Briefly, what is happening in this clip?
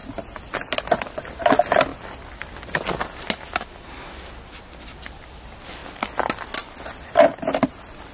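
Irregular handling noises: scattered knocks, rustles and a few light clinks.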